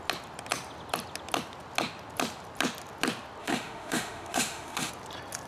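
Light, evenly paced knocks of a wooden baton on the spine of a Helle Temagami knife, about two strikes a second, splitting a stick and driving the blade through a knot.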